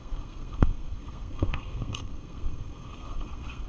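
Close rustling and handling noise, with a few sharp clicks and knocks about a second in and again around two seconds in.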